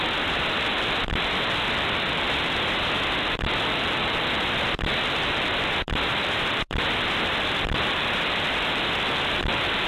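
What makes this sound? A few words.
static noise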